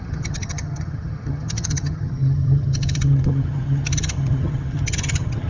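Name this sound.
caliper piston tool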